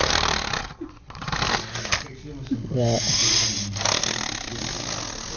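Model railway train running on the track: the small electric motor and wheels whirring and rattling, louder for about a second around the middle.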